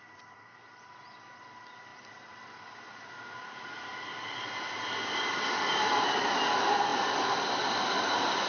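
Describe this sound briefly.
Coupled E3 series Komachi and E5 series Hayate Shinkansen train passing without stopping.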